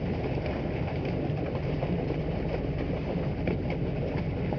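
Steady rushing and splashing of water as a fish-stocking truck's discharge pipe pours water and trout down the bank into the lake, over a low steady drone.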